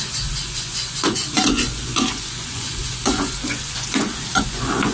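Diced potatoes sizzling as they fry in a pan, stirred with a utensil that scrapes and knocks against the pan several times.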